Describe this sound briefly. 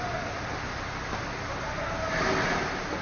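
Diesel engine of a Hydra mobile crane running, its noise swelling and easing several times.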